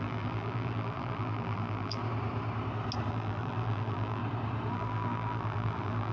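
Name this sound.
hum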